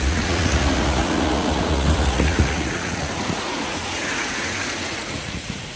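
Wind buffeting the microphone with a low, uneven rumble, over the steady rush of choppy seawater at a big high tide.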